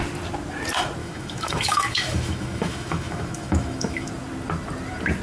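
Water dripping and splashing lightly in a plastic gold pan as it is handled: a few scattered drips and small splashes, the sharpest about half a second in.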